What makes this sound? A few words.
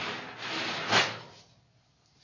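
lift table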